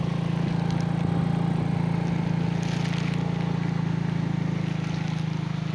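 A vehicle's engine running with a steady, even hum while the vehicle travels along a rough road.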